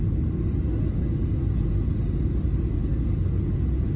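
Steady low rumble of engine and airflow noise inside the cabin of a Boeing 737 airliner descending to land.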